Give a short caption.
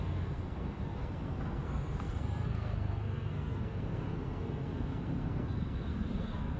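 Busy street traffic of motor scooters running and passing close by, a steady engine rumble.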